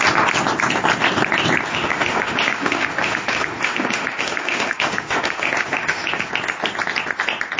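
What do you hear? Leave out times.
A small group of people applauding by hand.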